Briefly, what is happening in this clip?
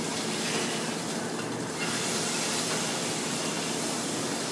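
Salmon fillet searing in hot oil in a frying pan: a steady sizzling hiss.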